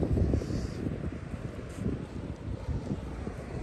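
Wind buffeting the microphone: a low, uneven, gusting rumble.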